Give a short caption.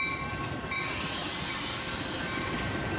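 Metra push-pull commuter train arriving at a station cab car first, its rumble building as it draws in.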